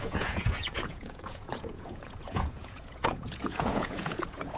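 Sea water splashing and lapping at the side of a small boat as a hogfish is held in the water and moved to revive it, in a run of irregular splashes.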